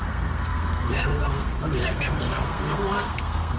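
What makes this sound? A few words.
car engine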